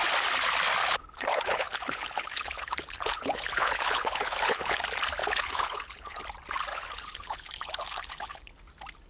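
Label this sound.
water splashing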